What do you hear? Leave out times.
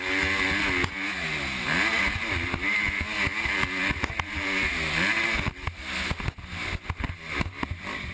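Motocross bike engine ridden hard, its revs climbing and dropping again and again through the gears. Wind and rough knocks buffet the helmet-mounted camera's microphone.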